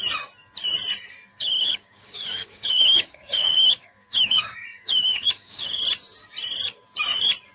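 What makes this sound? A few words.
budgerigar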